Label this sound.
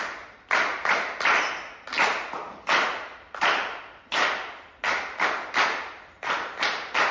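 hand clapping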